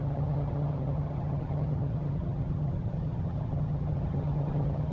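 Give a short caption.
Scania P410 truck's six-cylinder diesel engine and road noise in the cab, a steady low drone while driving.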